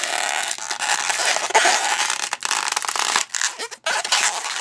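Latex modelling balloon rubbing and crackling under the fingers as it is pressed and twisted into a pinch twist, a dense scratchy sound with short breaks near the end.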